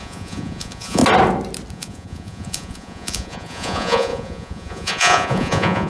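Metal clanks at a wood-burning stove: a loud knock about a second in as the fire is stirred with a poker, then the cast-iron firebox door swung shut with a ringing clang about five seconds in.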